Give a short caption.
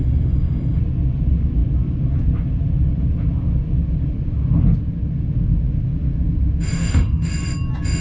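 Diesel train running along the line, heard from the cab as a steady low rumble. Bell-like rings cut through it.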